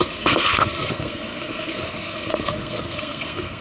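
Kayak paddles splashing in the water as the cardboard boats are paddled, with one short, louder splash about half a second in, then a faint steady wash of water.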